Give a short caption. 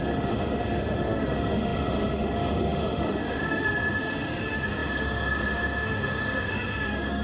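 Helicopter engine and rotor noise in flight, heard inside the cabin: a loud, steady drone with a few faint steady high tones over it.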